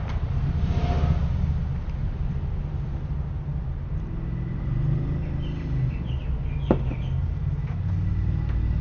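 A steady low rumble of background noise, with a sharp click about seven seconds in.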